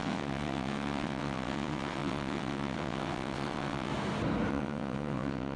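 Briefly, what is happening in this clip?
Tokyo Metro 02 series subway train pulling out of an underground platform, its traction motors whining up in pitch as it gathers speed.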